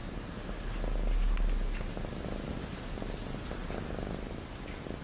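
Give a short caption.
Ragdoll cat purring steadily up close.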